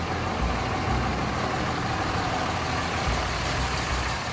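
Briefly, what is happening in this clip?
The 5.9 L 24-valve Cummins turbo-diesel inline-six of a 2005 Dodge Ram 3500, idling steadily.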